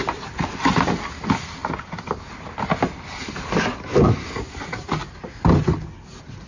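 Cardboard boxes being handled and set down on a wooden table: scattered rustles and light knocks, with two louder thumps, the first about four seconds in and the second a second and a half later.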